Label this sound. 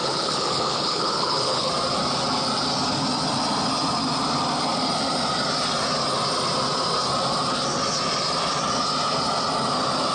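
propane torch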